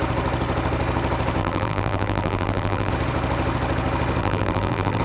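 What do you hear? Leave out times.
Buell Blast's single-cylinder engine idling steadily while warming up.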